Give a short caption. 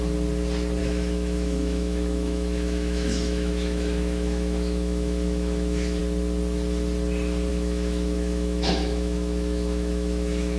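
Steady electrical mains hum, with a few faint clicks and knocks over it.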